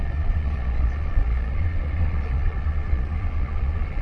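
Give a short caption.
Steady low rumble with faint steady hums higher up, from a large container ship under way in the harbour and the lit container terminal beyond it.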